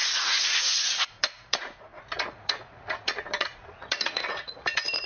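Knocks and clinks from the metal fittings of a ship's porthole being handled, a string of sharp separate knocks, with a short metallic ring about five seconds in. A loud rushing noise comes before them in the first second or so.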